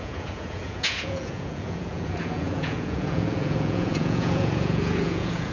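Street traffic noise with a motor vehicle's engine passing, swelling and fading over a few seconds in the middle. A sharp click comes about a second in, then a few lighter clicks.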